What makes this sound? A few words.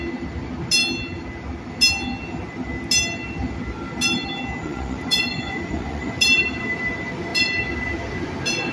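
train bell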